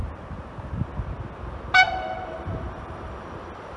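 Horn of an approaching locomotive giving one short toot about halfway through, its lowest note trailing off with a slight fall in pitch, over a low rumble.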